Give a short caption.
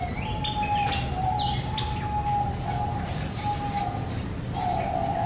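Aviary birds calling.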